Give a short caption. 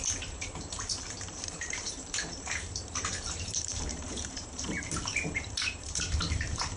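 Ducklings paddling and dabbling in shallow bathtub water: irregular small splashes and drips, with a few short peeps.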